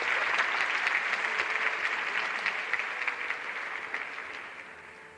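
Concert audience applauding and cheering, dying away over the seconds; near the end a held instrument note comes in.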